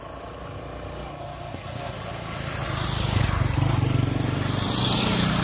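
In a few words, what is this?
motorcycle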